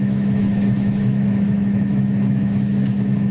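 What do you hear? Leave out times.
A loud, steady low machine hum that does not change, with a faint hiss over it.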